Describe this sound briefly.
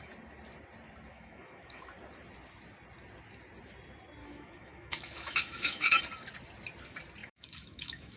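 Hands washing raw chicken skin in an aluminium pot of water.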